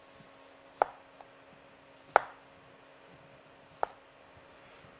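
Chef's knife slicing potatoes into rounds on a wooden cutting board: three sharp knocks as the blade comes down through the potato onto the board, about a second and a half apart.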